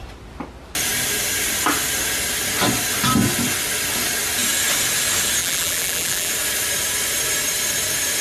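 Kitchen faucet turned on about a second in, running steadily into a stainless steel bowl of kale in the sink to wash the greens. A few knocks from the bowl and leaves being handled come between about one and a half and three and a half seconds in.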